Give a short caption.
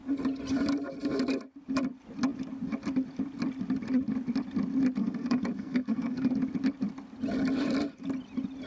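Water rushing and slapping against the hull of a sculling shell under way, heard from a deck-mounted camera close to the water, with frequent sharp knocks and splashes and a steady low hum underneath.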